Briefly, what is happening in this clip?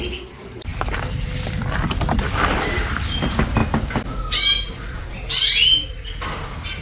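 Small aviary cage birds (canaries and finches) chirping in short calls.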